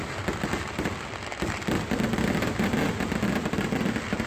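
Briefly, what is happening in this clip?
Massed fireworks and firecrackers going off in a dense, unbroken barrage, the bangs following so closely that they merge into one continuous crackle.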